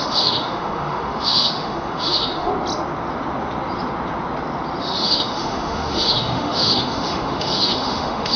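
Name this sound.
bird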